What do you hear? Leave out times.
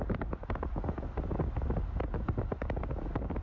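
Wind buffeting the microphone from a moving truck, a loud, gusting rush with road noise underneath.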